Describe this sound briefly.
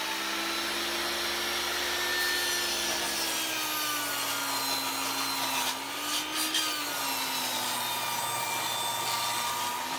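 SKILSAW SPT99 worm drive table saw cutting wood. The motor and blade whine sags in pitch and recovers again and again as the blade takes the cuts.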